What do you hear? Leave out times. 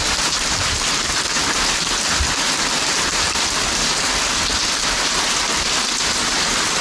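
Water dripping and showering from the rock overhead onto wet rock, a steady patter like light rain with single drops ticking through it.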